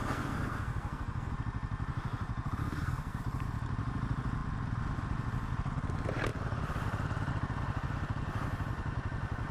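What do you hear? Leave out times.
Royal Enfield Himalayan 450's single-cylinder engine running steadily as the motorcycle rides a rough off-road trail.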